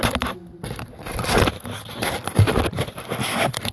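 Handling noise from a handheld phone: fingers and sleeve rubbing and scraping over the microphone in an irregular, scratchy run that cuts off suddenly at the end.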